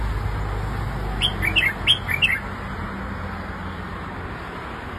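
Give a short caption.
Red-whiskered bulbul singing.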